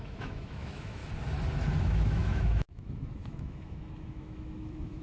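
Wind buffeting the microphone over the low rumble of a boat's motor on open water, growing louder until it cuts off suddenly about two and a half seconds in. It is followed by quieter open-air ambience with a faint steady hum.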